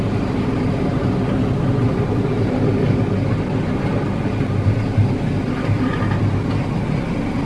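OO gauge Hornby Class 29 model diesel locomotive running along the track with its freight train: a steady electric motor hum with the faint rolling of wheels on rail.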